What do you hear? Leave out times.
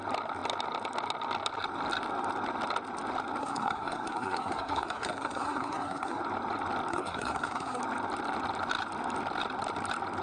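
Dryland mushing rig pulled at speed along a dirt track by two dogs: a steady, loud rolling and running noise with wind on the microphone, unbroken throughout.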